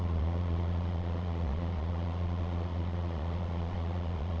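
Cessna 152's four-cylinder Lycoming engine and propeller in flight, heard inside the cockpit as a loud, steady low drone that holds one pitch throughout.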